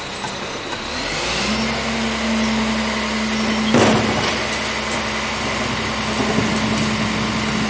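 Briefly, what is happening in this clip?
CCC Wittke manual side-loader garbage truck.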